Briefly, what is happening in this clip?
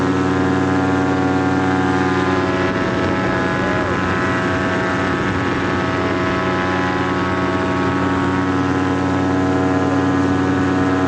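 Paramotor engine and propeller running at steady cruise power in flight, an even drone that holds one pitch throughout.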